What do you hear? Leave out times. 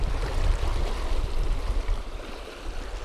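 River current rushing and splashing around a wading angler's legs.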